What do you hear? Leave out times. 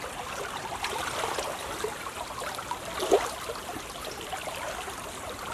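Shallow stream water running steadily, with scattered small ticks and rustles.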